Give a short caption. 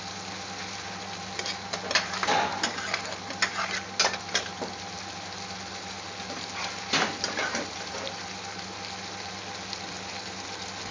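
A metal spoon stirring thick curry in a steel pan, scraping and clinking against the pan in several short bouts, over the steady sizzle and bubbling of the simmering sauce and a constant background hum.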